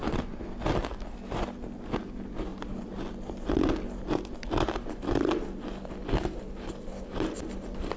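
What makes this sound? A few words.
ice eating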